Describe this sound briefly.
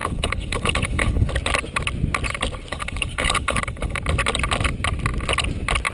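Mountain bike descending a rough forest dirt trail at speed: wind rushing over the camera microphone and tyres rumbling over dirt and rocks, with constant clattering and rattling of the bike over bumps.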